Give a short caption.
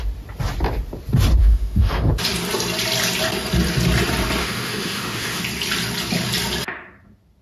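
Duvet and pillows rustling, with several soft thumps, as a bed is made.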